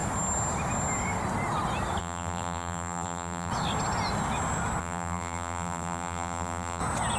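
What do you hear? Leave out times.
Outdoor ambience.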